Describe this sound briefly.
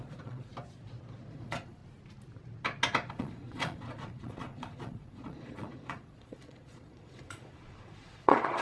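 Screws being worked out of the back of a steel PC case: scattered small metallic clicks and taps.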